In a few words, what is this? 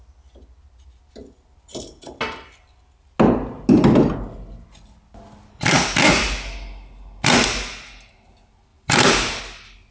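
impact wrench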